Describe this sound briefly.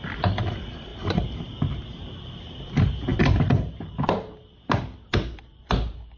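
Mazda Miata door card and speaker grille being pressed and knocked into place by hand, seating the panel's clips.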